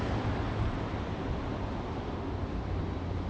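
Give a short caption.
Street traffic on wet asphalt: a steady hiss of tyres on the rain-soaked road.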